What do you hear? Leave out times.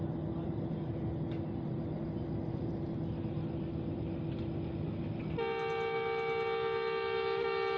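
A train horn sounds a short blast.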